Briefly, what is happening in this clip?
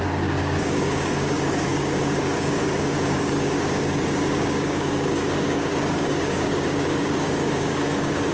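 Heavy machinery engines running steadily, a continuous low hum with a steady drone above it.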